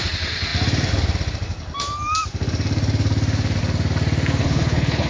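Small motorcycle engine running close by, a steady pulsing low engine note. A short, high, rising chirp cuts across it about two seconds in.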